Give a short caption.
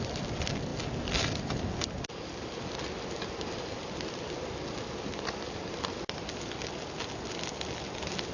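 Wood fire crackling, with frequent sharp pops over a steady hiss.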